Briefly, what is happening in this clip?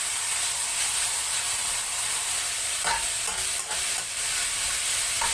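Sliced pork sizzling in a hot steel wok, stirred with a metal ladle that scrapes and clicks against the pan.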